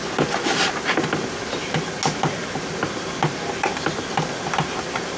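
A dozen or so irregular sharp clicks and taps from handling alligator test clip leads and a small capacitor on a workbench.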